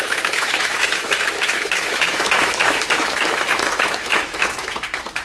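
Small audience applauding, a dense run of hand claps that thins out near the end and stops.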